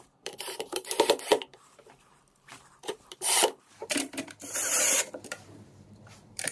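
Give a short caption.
Handling noise as a Pioneer coaxial car speaker and its mesh grille are fitted into a subwoofer cabinet: scattered clicks, scrapes and rubbing of plastic and metal.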